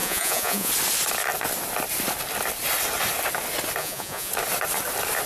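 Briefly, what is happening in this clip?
Crunching and scraping of snow and ice under an ice climber's gear, with many irregular sharp clicks and cracks.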